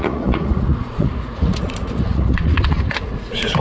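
Scattered light clicks and knocks of a socket and cordless impact wrench being handled and fitted onto a car's wheel bolt, before the wrench is run.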